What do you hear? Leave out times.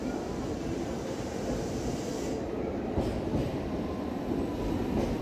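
MMTS electric multiple-unit suburban train pulling into the platform, its coaches rolling past with a steady rumble of wheels on rails and several sharp clicks over the rail joints.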